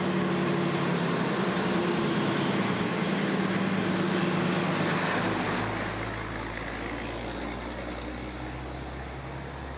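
Diesel engine of a vintage bonneted Scania-Vabis truck driving past. Its engine note runs steady as it approaches, drops lower about five and a half seconds in as it passes, then fades away.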